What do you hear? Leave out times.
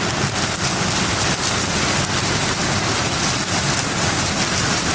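Steady rushing hiss of flowing stream water.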